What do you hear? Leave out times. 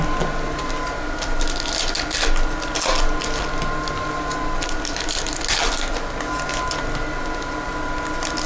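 Trading cards being handled and sorted by hand.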